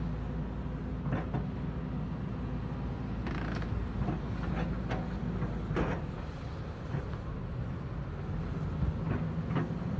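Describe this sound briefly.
Diesel engines of a Hidromek 300 LC crawler excavator and a backhoe loader running steadily under load, with scattered sharp clanks and knocks as the buckets strike soil and rock.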